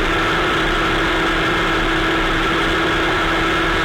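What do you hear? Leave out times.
Kid kart engine running loud and close to the microphone.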